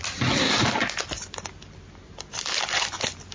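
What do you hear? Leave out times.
Foil wrapper of a Pokémon card booster pack crinkling as it is handled and cut open with scissors, in three bursts of rustling.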